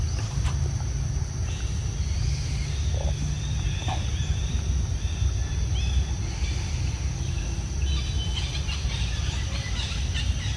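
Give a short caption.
Outdoor ambience: a steady low rumble under a constant high insect drone.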